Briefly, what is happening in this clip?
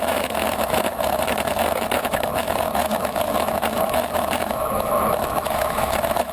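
Wind rushing over a bicycle-mounted action camera's microphone, along with tyre and road noise, while riding at race speed.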